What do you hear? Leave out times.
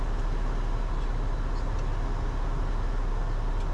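Cessna 172's engine and propeller running in a steady, loud drone, heard inside the cabin, as the plane descends on final approach to landing.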